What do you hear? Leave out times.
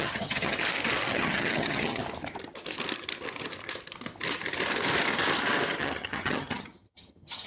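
Small dog whining and its claws clicking on a laminate floor as it jumps up begging for a treat.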